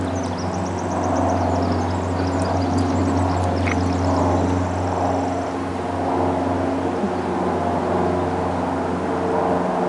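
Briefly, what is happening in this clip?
A steady low mechanical hum, like a distant engine, runs throughout.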